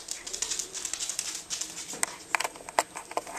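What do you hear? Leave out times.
Two small dogs at play, a Norfolk terrier and a black dog.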